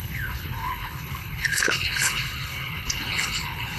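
Macaque biting and chewing a piece of food, with one loud crunch about two seconds in and a few smaller clicks of chewing after it.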